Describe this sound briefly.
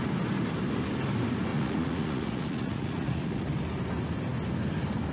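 Freight train of flat wagons loaded with steel sections rolling steadily past at close range, a continuous loud rumble of wheels on rail. A faint high wheel squeal comes in now and then.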